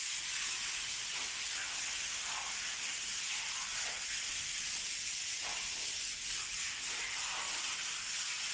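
A sponge rubbing wet cement grout over freshly laid ceramic floor tiles and into their joints: a steady scrubbing noise with uneven strokes.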